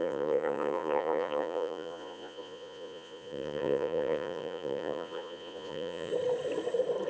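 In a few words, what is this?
scuba bubbles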